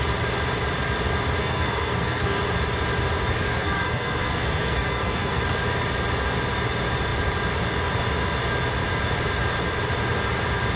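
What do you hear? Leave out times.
Steady mechanical drone that holds several constant tones and never changes, with a few faint ticks.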